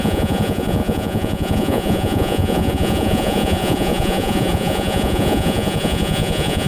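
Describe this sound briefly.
CH-47 Chinook twin-rotor helicopter heard from its open door while hovering low: loud, steady rotor and turbine noise with thin steady whines running through it.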